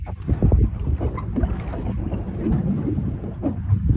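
Wind buffeting the microphone on a boat at sea, an uneven low rumble with water noise from the hull.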